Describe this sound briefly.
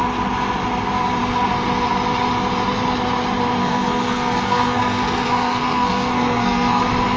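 New Holland FX60 self-propelled forage harvester chopping standing maize and blowing the silage into a trailer, a steady whine of cutterhead and blower over the engines, with the tractor pulling the trailer running alongside.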